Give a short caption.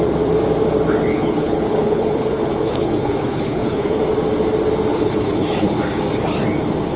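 Steady hum of a diesel railcar on the non-electrified Kameyama–Kamo section of the JR Kansai Line, heard from inside the passenger cabin with the engine running.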